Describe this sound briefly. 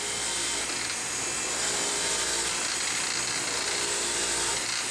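Bench grinder running with a fine wire wheel, its wire bristles scratching against a steel knife blade to strip off light surface rust. The hissing scratch rises and falls as the blade is moved across the wheel, over a low motor hum.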